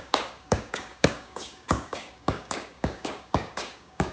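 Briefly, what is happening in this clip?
Soccer ball being juggled.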